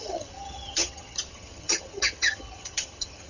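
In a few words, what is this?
eating snails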